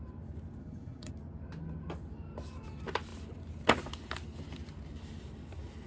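A legal pad being picked up off a desk and handled, with a few light clicks and a sharp knock about three and a half seconds in, over a steady low hum.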